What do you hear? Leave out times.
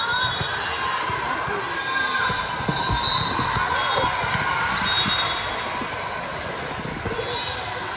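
Busy indoor volleyball-hall ambience: many voices chattering at once, with sneakers squeaking on the court and occasional thumps of the ball being hit, all echoing in the large hall.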